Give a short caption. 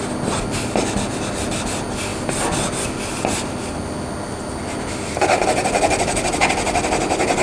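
Charcoal pencil scratching and rubbing across paper on a board in runs of quick strokes, with short pauses between runs and a few sharp knocks.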